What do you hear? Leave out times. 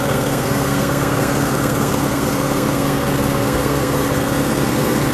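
Husky C304H 30-gallon two-stage air compressor running steadily, its 2 hp electric motor driving the pump to fill the tank, with an even drone. The sound is noisy.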